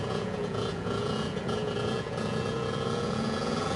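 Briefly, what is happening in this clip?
Enduro dirt bike engine revving up and down over and over as the bike is worked over boulders under heavy load, the pitch rising and falling with each blip of the throttle.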